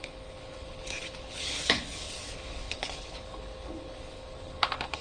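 Black plastic drip tape rubbing and rustling as it is handled and its folded end is closed with a cut ring of tape, with one sharp click about one and a half seconds in and a quick run of clicks near the end. A faint steady hum sits underneath.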